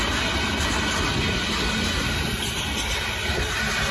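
Union Pacific limestone train's open-top hopper cars rolling past at a grade crossing: a steady, loud rumble and clatter of steel wheels on the rails.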